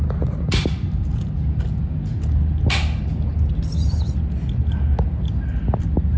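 A kitten crunching dry cat food, small irregular clicks of chewing over a steady low rumble, with two brief sharp swishes about one and three seconds in.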